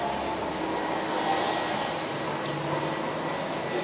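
Steady rushing background noise with a faint low hum in it, with no distinct event.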